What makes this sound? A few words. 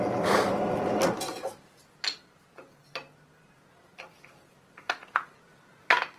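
power tools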